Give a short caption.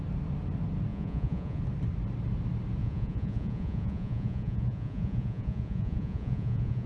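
VW Golf 7 GTD's 2.0 TDI diesel heard from inside the cabin at high speed, about 160 to 185 km/h: a steady low engine drone mixed with road and wind noise.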